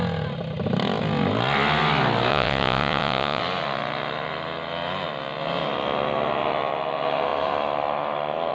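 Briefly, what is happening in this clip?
Two 150cc-class motorcycles, a Rusi Flash 150 among them, drag racing.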